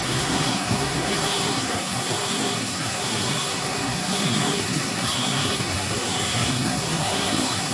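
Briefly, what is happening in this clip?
Automatic three-layer cast stretch film line (XHD-65/90/65 extruders and winder) running in production: a steady mechanical drone.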